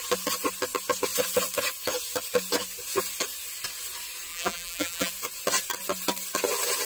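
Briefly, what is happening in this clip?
Chopped garlic sizzling in hot oil in an aluminium pot while a plastic ladle stirs it, scraping and tapping against the pot.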